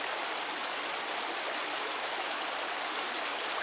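A shallow creek flowing, a steady, even rush of running water.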